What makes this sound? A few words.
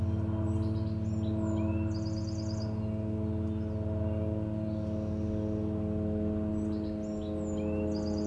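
drone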